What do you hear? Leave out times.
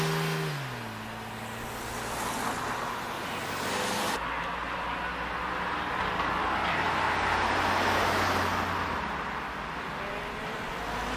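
A series of cars pulling away and driving past one after another, each engine note swelling and fading.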